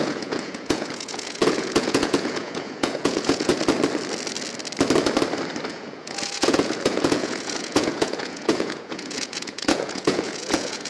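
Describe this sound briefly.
A fireworks display with shells bursting in quick succession: a dense, loud run of bangs and crackles that goes on without a pause.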